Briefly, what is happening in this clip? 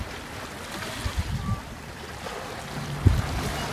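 Wind buffeting the microphone in irregular low thumps over lapping water.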